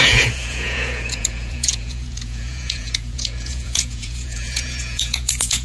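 Hand cutters snipping and prying apart plastic fluorescent-tube lamp holders to free their brass contacts: scattered sharp clicks and snaps, with a quick run of several louder clicks near the end. A short loud noise at the very start.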